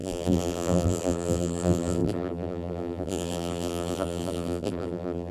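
Conventional fishing reel cranked by hand, its gears whirring in two spells with a short pause between, as a hooked fish is reeled up.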